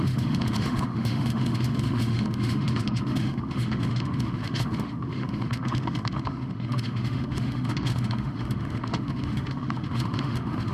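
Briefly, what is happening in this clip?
Mountain bike rolling over a dirt and gravel track, heard close to the bike: a steady loud rumble of tyre and frame vibration, with many small rattles and clicks from loose stones.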